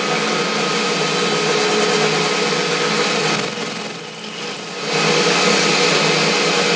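Boxford metal-turning lathe running under cut, its tool turning the diameter of a small part held in the chuck: a steady motor and gear hum with the hiss of the cut. A high-pitched whine comes in about halfway through, stops briefly, and returns near the end.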